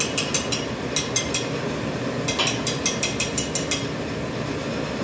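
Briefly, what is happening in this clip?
Dental mask production machine running, a steady mechanical hum and clatter.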